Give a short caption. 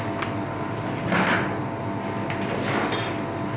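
Steady electrical hum of room tone with a few short rustles from a signer's hands and clothing as she signs.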